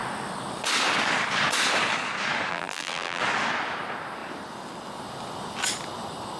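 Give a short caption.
Shotguns firing at doves.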